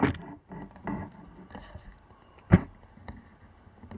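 Scattered handling knocks and rustles in a small workshop, with one sharp knock a little under three seconds in and a couple of softer ones near the end.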